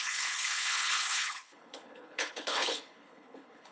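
Electric sewing machine running steadily for under two seconds as it stitches a seam, then stopping. A couple of short noises follow as the sewn piece is handled.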